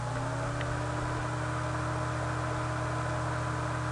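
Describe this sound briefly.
Steady low electrical hum and hiss from the recording setup.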